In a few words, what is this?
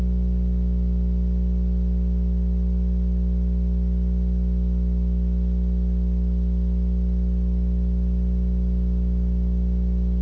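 electrical hum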